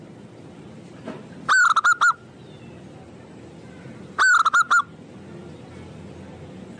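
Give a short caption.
Zebra dove (perkutut) singing loudly: a few isolated short coos.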